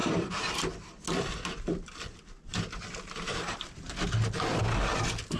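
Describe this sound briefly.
Handling noise.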